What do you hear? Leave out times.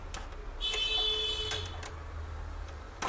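Scattered clicks and knocks of the plastic casing and tools as the front cover of an HP LaserJet P1007 laser printer is unclipped and taken off.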